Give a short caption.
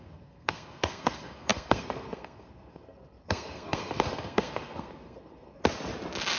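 Aerial fireworks bursting.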